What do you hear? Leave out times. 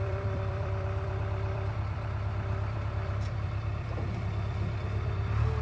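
JCB 3DX backhoe loader's diesel engine started with the key. A steady high-pitched warning tone from the dashboard sounds first.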